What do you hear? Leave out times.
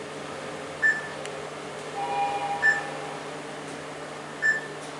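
Mitsubishi traction elevator car travelling with a steady low hum.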